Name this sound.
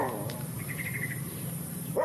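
dog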